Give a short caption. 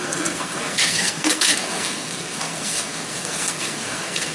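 Thin plastic craft stencils being shuffled and laid on a table: a scattered run of faint, light clicks and rustles.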